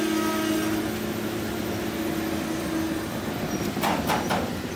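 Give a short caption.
Covered hopper cars rolling slowly past on the rails, pushed by a trackmobile whose diesel engine runs with a steady low drone.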